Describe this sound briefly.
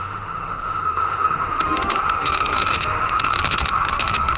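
Modified pulling tractor's engine idling steadily at the line with a constant high whine.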